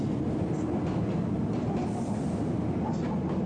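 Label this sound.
train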